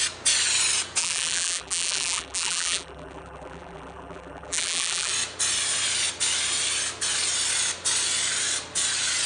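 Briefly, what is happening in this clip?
Compressed-air undercoating gun spraying undercoating from a can onto a car's underside.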